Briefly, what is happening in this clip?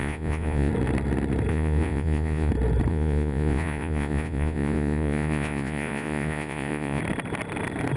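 Yamaha VMAX 1700's V4 engine running as the motorcycle is ridden through a series of bends, with wind rushing over the on-bike microphone.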